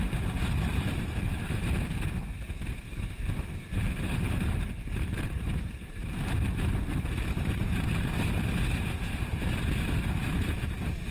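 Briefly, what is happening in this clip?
Gale-force wind buffeting the microphone over the rush of water and breaking spray along the hull of a Sun Odyssey 349 sailing yacht driving through 3–4 m seas. The noise swells and eases as gusts and waves pass.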